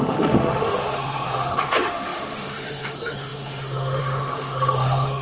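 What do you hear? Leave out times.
JCB 3DX backhoe loader's diesel engine running steadily with a low hum.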